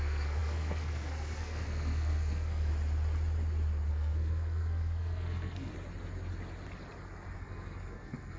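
Heavy vehicle driving through flood water on a road: a steady rush of spraying water over a deep low rumble of engine and wind on the microphone. The water rush dies down about five and a half seconds in.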